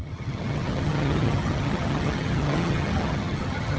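Busy city street ambience: steady traffic noise with a heavy low rumble, fading in over the first second.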